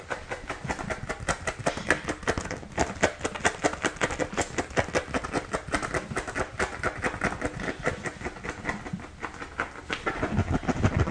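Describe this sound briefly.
Fingernails scratching over the surface of an American football in quick runs of fast strokes, with short pauses between the runs.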